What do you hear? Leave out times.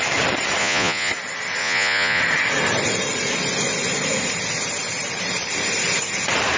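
CNC plasma cutter's torch cutting steel plate: a loud, steady hiss of the plasma arc and its air jet.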